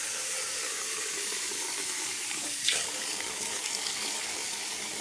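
Tap water running into a glazed ceramic bowl at a sink as the bowl fills, with a single knock about two and a half seconds in.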